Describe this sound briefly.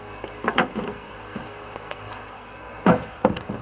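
Parts of an Outin portable espresso maker being handled.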